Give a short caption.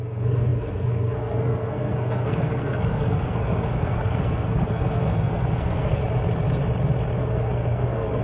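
Milling machine running under load, a long spiral end mill side-cutting the edge of a forged steel bar.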